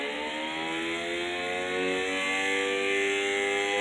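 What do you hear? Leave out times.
3D-printed sensorless brushless DC motor whining under its speed controller.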